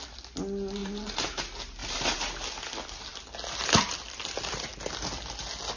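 Black plastic bubble mailer crinkling as it is handled and pulled open by hand: a run of crackly rustles, with one sharper, louder crackle about four seconds in.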